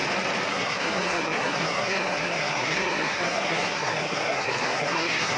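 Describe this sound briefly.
Heavy rain falling on a car's roof and windshield, heard from inside the cabin as a dense, steady hiss.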